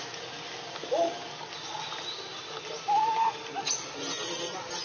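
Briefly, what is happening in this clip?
Macaque calls.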